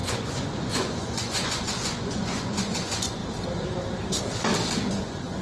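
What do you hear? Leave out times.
Scattered bursts of sharp clicks, typical of camera shutters firing, over a low murmur of voices in the hall.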